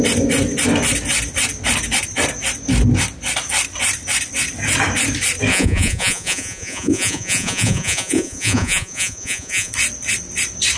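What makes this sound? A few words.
colored pencil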